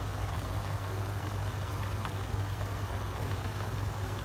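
Chicken and bamboo shoots simmering in a thin sauce in a frying pan: a steady bubbling hiss, with a steady low hum underneath.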